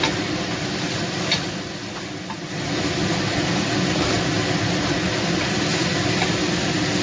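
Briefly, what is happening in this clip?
Chopped onions sizzling steadily in hot oil in a stainless steel pan while being stirred with a wooden spoon.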